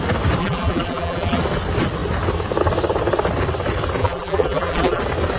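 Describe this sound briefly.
HM Coastguard Sikorsky S-92 helicopter running close by: steady rotor and twin turbine engine noise.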